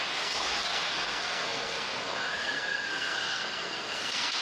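Ice hockey skate blades scraping and hissing steadily across the rink ice, with a few sharp clacks of sticks and puck near the end.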